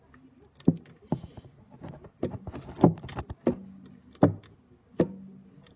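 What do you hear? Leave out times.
Metal ratchet wrench with a bit socket being worked on the air-suspension valve of a Volkswagen Touareg's front air strut.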